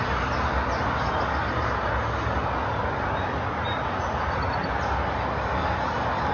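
Steady road-traffic noise, a continuous rushing hiss over a low engine hum, with a few faint high chirps; it cuts off suddenly near the end.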